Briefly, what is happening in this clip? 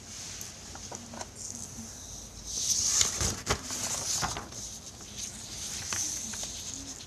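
Sheets of paper being handled and slid across a desk.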